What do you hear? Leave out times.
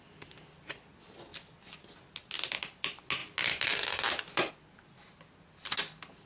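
Hands handling the flat display cable and its tape on a laptop LCD panel: scattered small taps and rustles.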